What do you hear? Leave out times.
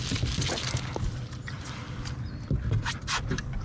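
Water splashing and sloshing against a small fishing boat, with a series of sharp knocks and thumps on the hull.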